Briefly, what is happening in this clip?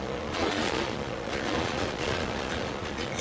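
Ice cubes being scooped and dropped into a drinking cup.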